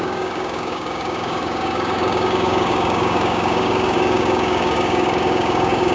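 Predator 9500 inverter generator's 459cc single-cylinder gasoline engine running steadily under light load, getting a little louder about one and a half seconds in, just after its 240 V main breaker is switched on following a restart from an overload trip.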